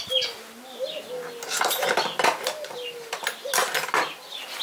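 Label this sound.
hand tools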